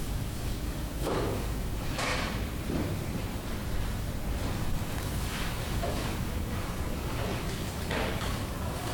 Stadsbibliotheek, Mechelen, België - Stadsbibliotheek Mechelen
[Zoom H4n Pro] Sounds from the balcony in the main hall of the Mechelen public library